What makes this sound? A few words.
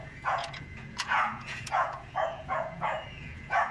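dog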